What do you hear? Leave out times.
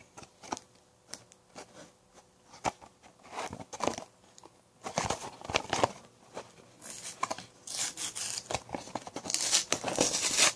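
Packaging being crinkled and torn open by hand, in irregular rustling bursts.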